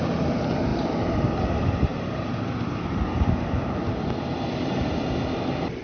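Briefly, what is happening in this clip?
Passing highway traffic.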